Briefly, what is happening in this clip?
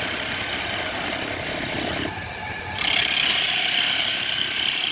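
A turning tool scraping the foot of a wooden vase spinning on a homemade motor-driven wood lathe: a steady cutting noise over the running lathe.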